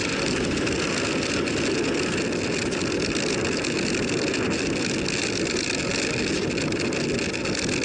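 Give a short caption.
Steady wind rumble on the microphone of a bicycle-mounted camera, mixed with tyre noise from riding along a tarmac road.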